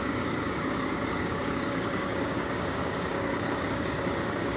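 A vehicle engine idling steadily, with a faint steady tone over an even rumble.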